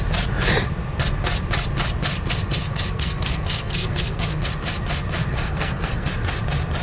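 Filbert paintbrush scrubbing oil paint into canvas with quick, even back-and-forth strokes, about five a second.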